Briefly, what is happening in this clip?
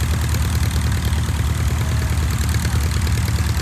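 De Havilland Tiger Moth biplane's four-cylinder inverted inline engine idling on the ground, propeller turning, with a steady, fast, even beat of firing strokes.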